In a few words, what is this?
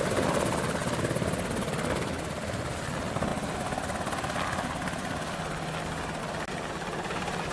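helicopter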